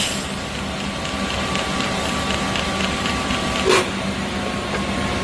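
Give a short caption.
TIG welder tacking steel tube.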